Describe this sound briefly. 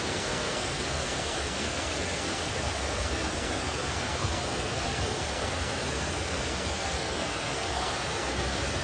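Indoor artificial rock waterfall: water falling and splashing onto rocks and into a pool, a steady, even rush.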